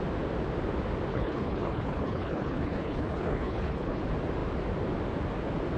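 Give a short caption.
Linville River rushing steadily, an even, unbroken sound of moving water.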